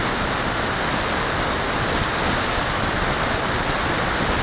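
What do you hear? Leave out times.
Airflow rushing steadily over the wing-mounted camera's microphone in flight on a HobbyKing Walrus RC plane.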